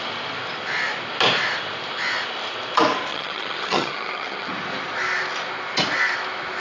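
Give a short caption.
Hand chopping into a coconut palm trunk with a blade.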